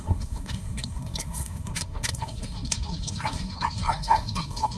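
Puppies lapping milk from a dish, a stream of small wet clicks. About three and a half seconds in comes a quick run of short, high, falling squeaks.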